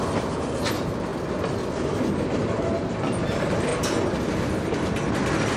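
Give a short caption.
Freight train rolling past: an EMD GP11 diesel locomotive running steadily with a train of covered hopper cars, wheels clicking over rail joints.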